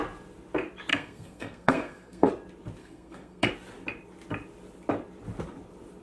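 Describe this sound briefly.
Kitchen utensils knocking and clinking on a countertop.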